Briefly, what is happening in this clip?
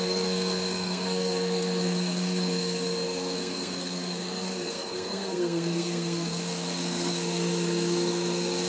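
Bernina 6100 upright vacuum cleaner running at full power on carpet, a steady motor hum and high whine over airflow hiss, as it is pushed back and forth picking up scattered rice.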